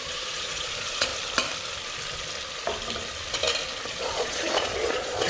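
Soup bubbling and sizzling in an aluminium pot over a charcoal fire, with a few sharp clicks. From about halfway through, a wooden spoon stirs it and scrapes against the pot.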